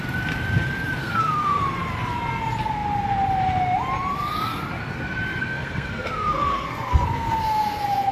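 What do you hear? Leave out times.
Emergency vehicle siren wailing: the tone jumps up abruptly, climbs a little higher.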